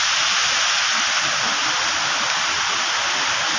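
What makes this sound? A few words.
river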